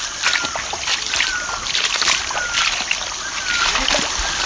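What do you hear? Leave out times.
Footsteps crunching and splashing over wet pebbles in a shallow stream bed, with irregular knocks of stone on stone over the steady hiss of trickling water.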